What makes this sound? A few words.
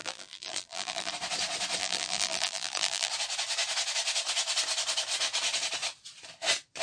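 rotary tool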